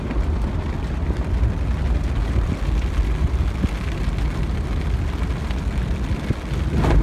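Steady rush of wind and rain on a tarp stretched over a moving Jeep's open top, heard from inside the cabin over a low road rumble. Near the end the tarp gives a louder burst of crackling rustles.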